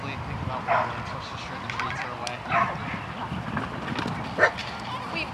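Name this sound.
dog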